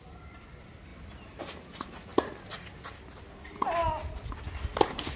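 Tennis ball being struck with rackets during a doubles rally, a handful of sharp pocks a second or so apart. About three and a half seconds in, a player gives a short shout with a falling pitch.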